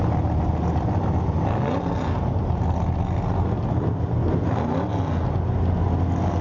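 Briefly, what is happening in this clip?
Vintage dirt-track race car's engine, heard from a camera on its hood, running steadily and loudly among a pack of other race cars.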